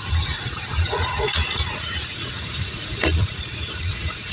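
Split firewood logs burning and crackling, with scattered sharp pops over a low fluttering rumble; the loudest pop comes about two-thirds of the way through.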